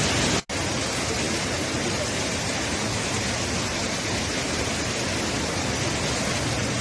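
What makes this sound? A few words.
floodwater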